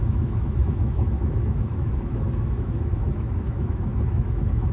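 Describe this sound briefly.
Car cabin road noise: a steady low rumble of tyres and engine while driving on a rain-wet freeway.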